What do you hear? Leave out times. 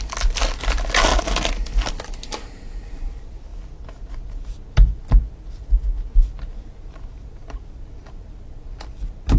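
A stack of baseball cards handled and shuffled, the cards sliding and snapping against each other.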